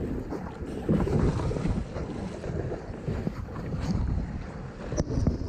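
Water splashing and churning against a kayak's side as a seal fleeing a juvenile great white shark thrashes alongside, with wind buffeting the microphone. Two sharp knocks close together near the end.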